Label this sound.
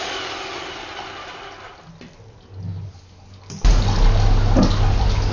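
jigsaw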